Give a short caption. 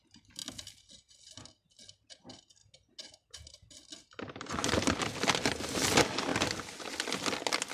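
Volcanic gravel scooped by hand from a plastic bag and spread onto a plant pot: small stones clinking and crunching, with the bag crinkling.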